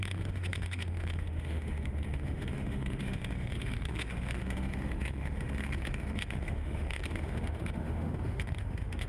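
Kawasaki ZZR1400's inline-four engine running at low, steady revs as the bike rides slowly along, with wind buffeting on the bike-mounted camera's microphone.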